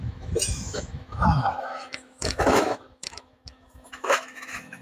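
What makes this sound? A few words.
wood handling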